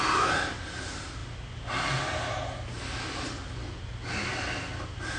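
A man breathing hard from exertion: three heavy breaths about two seconds apart, over a faint steady low hum.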